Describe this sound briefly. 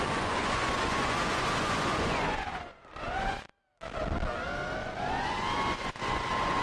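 Cobra 2206 2100kv brushless motors and three-blade props of a 4-inch FPV racing quad, heard from its onboard camera as a high whine over wind noise. The pitch rises and falls with the throttle.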